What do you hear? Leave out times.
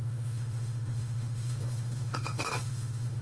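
Sharp taps and knocks of a block of cheese and a kitchen knife on a cutting board as the cheese is set down and sliced.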